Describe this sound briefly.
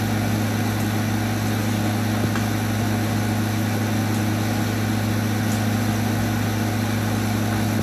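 A steady low electric machine hum, even and unbroken.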